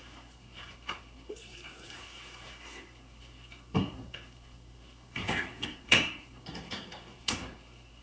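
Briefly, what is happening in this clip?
Rustling and knocking against a covered phone's microphone as it records unnoticed.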